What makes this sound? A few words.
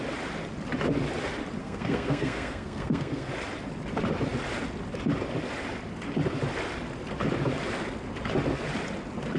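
dragon boat paddles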